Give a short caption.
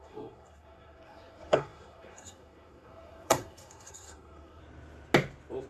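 Thrown steel-tip darts striking a dartboard and the painted wooden wall beside it.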